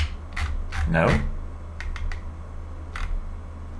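Scattered sharp clicks of a computer mouse, with a quick run of three about halfway through, over a steady low hum.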